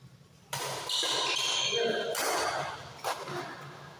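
Badminton rally in a reverberant hall: sharp racket strikes and footfalls roughly every half-second to second, starting a little under a second in, with short high shoe squeaks on the tiled floor.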